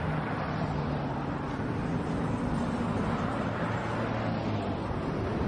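Road traffic: cars passing on a multi-lane road, a steady noise of tyres and engines.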